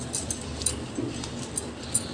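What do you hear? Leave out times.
Hand tossing damp, freshly soaked poha (flattened rice) in a steel colander: soft rustling of the flakes with light metallic clinks against the colander, in quick irregular strokes.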